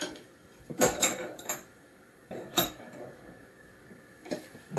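Thin metal wire rod clinking and knocking against a steel bench vise as it is bent and handled by hand: a series of sharp, irregular metallic clinks, the loudest cluster about a second in, another just before three seconds, and two more near the end.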